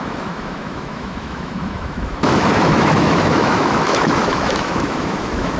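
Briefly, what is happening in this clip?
Waves washing on the shoreline, with wind on the microphone.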